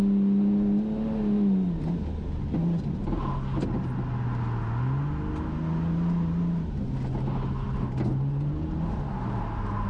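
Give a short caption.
Toyota JZX100 Mark II's straight-six engine heard from inside the cabin, revs rising and falling over and over as the car is drifted on a wet track.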